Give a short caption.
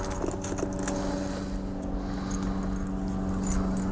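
Gloved hands handling a motorcycle's handlebar and controls: small clicks, scrapes and jacket rustle over a steady low hum.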